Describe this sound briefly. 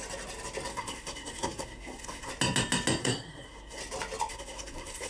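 Eggs being beaten with a small whisk in a ceramic bowl: a quick, steady clicking of metal on the bowl.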